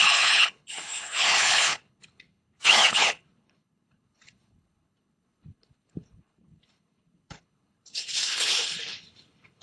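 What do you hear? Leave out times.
Cordless drill boring holes into a PVC splash rail.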